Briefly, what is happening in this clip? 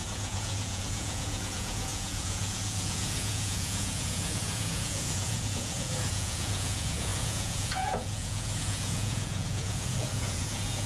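Compressed-air spray gun hissing as it sprays anti-rust primer, over the steady hum of an air compressor running.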